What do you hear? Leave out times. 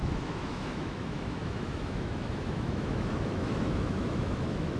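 Steady wind noise on the microphone mixed with the wash of ocean surf, heaviest in the low end and without clear breaks.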